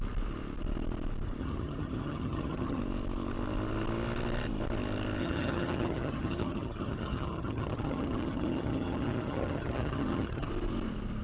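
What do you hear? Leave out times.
Pit bike engine heard close up from a camera on the bike while riding a dirt motocross track.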